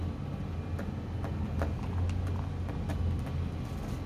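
Scattered light clicks and taps of fingers picking food out of a plastic bowl, over a steady low rumble.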